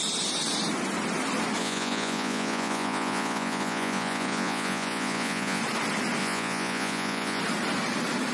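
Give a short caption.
Harsh, high-pitched screeches of free-flying sun conures overhead.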